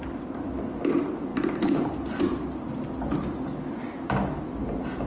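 A handful of short plastic clicks and knocks, clustered in the first half and once more later on, as an electric kettle's plug and cord are handled and pushed into the socket of a cable-reel extension lead.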